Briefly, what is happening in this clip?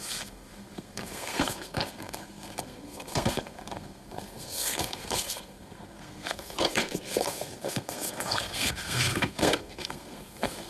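Blu-ray and DVD cases being handled: irregular sharp plastic clicks and taps mixed with short rustles.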